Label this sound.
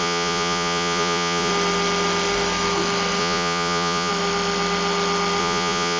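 electric toothbrush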